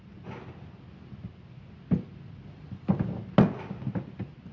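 A loaded steel-and-plastic toolbox being handled by its carry handle and turned around on a wooden pallet, giving a few separate knocks and clunks, the loudest about three and a half seconds in.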